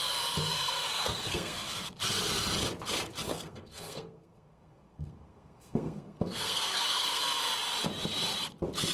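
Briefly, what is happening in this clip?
Power drill boring three test holes through sheet-metal ductwork.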